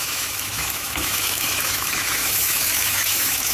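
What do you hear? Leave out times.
Tomato sauce sizzling in a non-stick frying pan as freshly added liquid tomato purée cooks, stirred with a wooden spoon.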